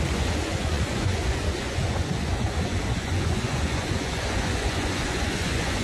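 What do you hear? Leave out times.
Sea surf washing onto a sandy beach in a steady, even noise, with wind rumbling on the microphone.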